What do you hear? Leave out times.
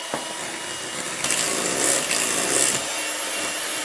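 Electric hand mixer running steadily.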